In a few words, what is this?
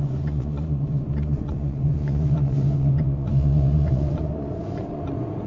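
car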